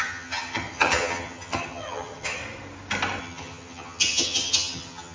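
Light clicks and knocks of plastic plates and food being handled on a small wooden table, with a quick cluster of clatter about four seconds in. A baby monkey gives a short falling squeak a little after one second and again after two.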